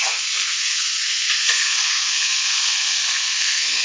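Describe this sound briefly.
Pieces of fish frying in hot oil in a wok: a steady, loud sizzle, with a few faint knocks.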